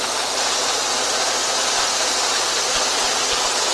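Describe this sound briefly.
Steady rush of wind and water noise from an Atlantic 85 inshore lifeboat running at speed, with spray along the hull and wind buffeting the microphone.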